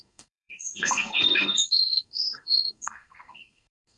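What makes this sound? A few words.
bird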